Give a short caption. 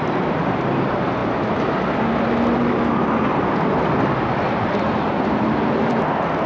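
Steady street traffic noise.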